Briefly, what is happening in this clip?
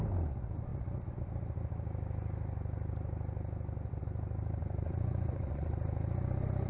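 1996 Honda CMX250C Rebel's 234 cc air-cooled parallel-twin engine.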